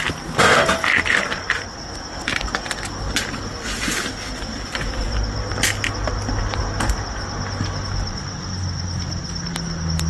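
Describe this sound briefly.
Crickets chirping in one steady high note, with footsteps and scattered clicks and knocks.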